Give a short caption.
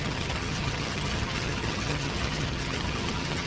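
Hard rain falling on a moving car's roof and windshield, heard from inside the cabin, mixed with the hiss of tyres on the wet road.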